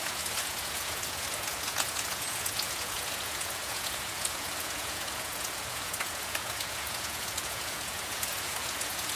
Soundscapes > Urban
You can hear light to moderate rain. Recorded in the city of Munich, in a garden. The microphone was placed in a wooden garden house, with the door open for the recording. Near the garden house, there was a tree with many leaves on which the rain was falling. Occasionally, you can hear birds chirping and public transportation, but very subtly. The main sound is the rain.